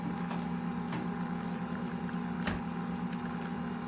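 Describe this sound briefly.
Ankarsrum stand mixer motor running steadily while creaming butter and powdered sugar in its plastic bowl, a low even hum.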